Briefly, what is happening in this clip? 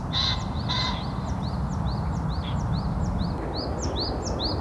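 Birdsong.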